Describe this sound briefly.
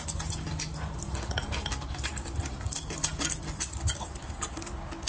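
Close-miked eating: wet chewing and lip smacks over a piece of braised meat, with many irregular sharp clicks and the occasional clack of wooden chopsticks against a ceramic bowl.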